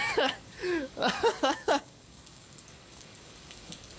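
A person's excited wordless cries for about two seconds, then a steady faint hiss of falling rain.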